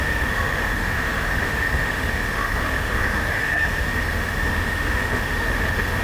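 Enduro motorcycle engine running at low revs as the bike rolls slowly over snow, with a steady high-pitched whine over a low rumble.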